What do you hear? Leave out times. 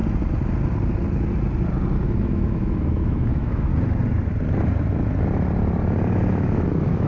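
Motorcycles on the move: engines running under a heavy steady rumble.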